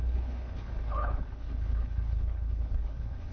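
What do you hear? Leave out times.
Wind buffeting the microphone as a steady low rumble.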